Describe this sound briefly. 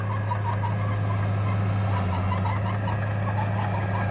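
Crawler bulldozer's diesel engine running steadily with a low drone as it pushes earth.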